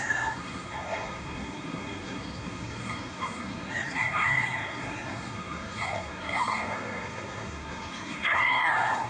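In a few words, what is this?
animal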